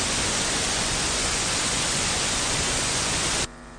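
Steady hiss like static, cutting off suddenly near the end and leaving only a faint hum.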